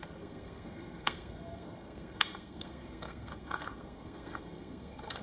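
Dominoes being slid around and set down on a wooden tabletop: a few sharp clicks about a second apart, the loudest about two seconds in, then lighter taps and short scraping, over a low steady hum.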